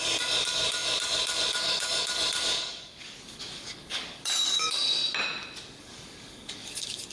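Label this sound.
hammer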